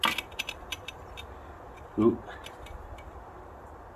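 A spirit level being set against a course of bricks on edge to plumb them: one sharp knock, then a few light clicks and taps. A short vocal sound about two seconds in.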